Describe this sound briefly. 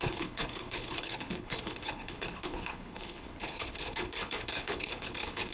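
Wire whisk beating a liquid in a pot.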